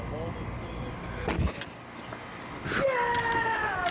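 Low wind rumble on the microphone, a sharp knock about one and a half seconds in with a smaller one just after, then a long, high-pitched voice call from about three seconds in, held and falling slightly in pitch.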